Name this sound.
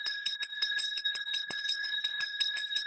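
handbell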